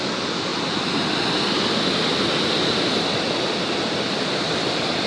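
Floodwater pouring over an overflowing dam spillway: a steady rush of falling water.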